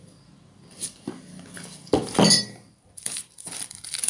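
Hands handling a phone box: a light tap about a second in, a louder knock with a short clink just after two seconds in, then plastic wrap crinkling near the end.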